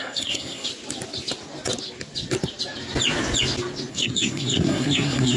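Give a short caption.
Birds calling in the background.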